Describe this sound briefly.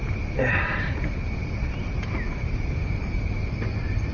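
Steady high-pitched drone of insects, a cricket chorus.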